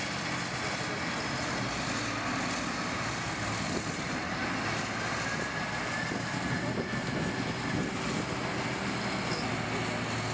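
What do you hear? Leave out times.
Big diesel engines of a Caterpillar 992G wheel loader and a Caterpillar 777C haul truck running steadily, with a high whine that wavers in pitch above the engine note.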